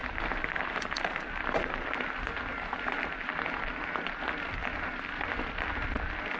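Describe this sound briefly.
Mountain bike ridden over rough trail: a steady rush of tyre noise on the ground with many irregular clicks and rattles from the bike, and a low wind rumble on the microphone.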